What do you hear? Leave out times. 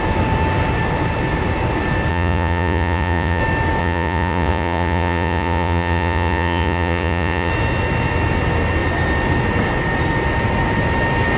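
Nankai 7100 series electric train running at speed: the traction motors give a steady whine that edges slowly higher over the continuous rumble of wheels on rail, heard from inside the car.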